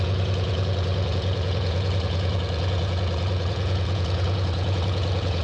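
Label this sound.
radial aircraft engine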